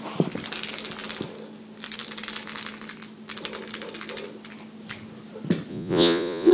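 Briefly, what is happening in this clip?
Rattle-filled toy mouse being shaken in short bursts of fast rattling.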